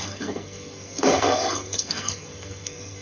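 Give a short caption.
Metal ladle stirring thick milky carrot kheer in a metal kadhai, with a few separate scrapes and soft clinks against the pan.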